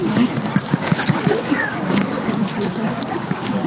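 Dogs running about on packed dirt, their footfalls heard as a scatter of short, irregular thuds and scuffs, with faint voices in the background.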